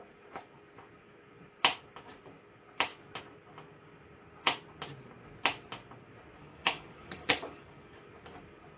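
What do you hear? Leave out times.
Chef's knife chopping carrot, zucchini and onion on a wooden cutting board.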